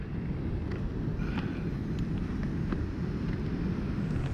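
Wind buffeting the microphone: a steady, gusty low rumble, with a few faint clicks over it.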